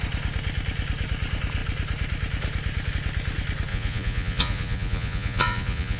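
A faint small engine idling steadily, a low even pulsing hum. Two light clicks sound near the end.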